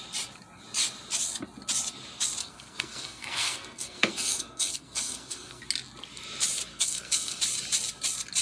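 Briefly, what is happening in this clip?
Aerosol spray-paint can hissing in many short, quick bursts as paint is sprayed onto a metal part.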